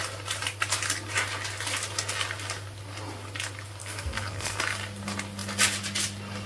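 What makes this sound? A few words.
parchment paper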